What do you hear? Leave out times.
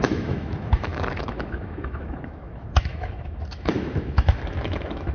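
Aerial fireworks going off: a string of sharp bangs from shells bursting, about half a dozen spread irregularly, each with a short echoing tail, and crackling in between.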